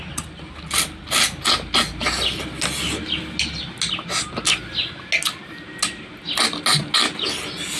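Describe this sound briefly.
Close-up mouth sounds of eating rice and snail curry by hand: many wet lip smacks and chewing clicks at an uneven pace.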